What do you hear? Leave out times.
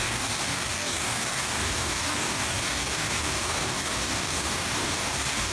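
Small waterfall pouring over a rock face into a shallow pool on a pebble bed, a steady, even rush of falling water.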